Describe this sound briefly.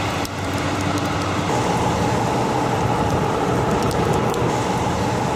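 Traffic on a rain-wet road: a steady hiss of tyres and engines that swells as a vehicle draws close.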